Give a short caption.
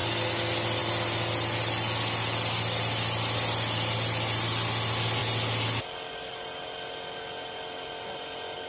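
Three-spindle CNC wood turning lathe running and cutting spinning wood blanks into turned table legs: a steady hum under a loud hiss of cutting.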